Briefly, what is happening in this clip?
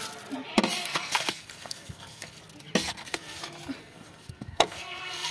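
A slotted steel ladle scrapes and clinks against a steel bowl as washed rice is pushed off it and slides into a steel pot of boiling liquid, with several sharp metal clinks along the way.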